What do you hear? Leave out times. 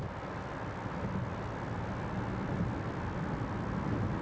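Steady road and tyre noise with engine hum, heard from inside a car moving at highway speed.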